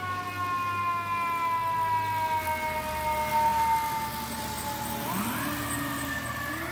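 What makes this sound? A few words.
fire truck siren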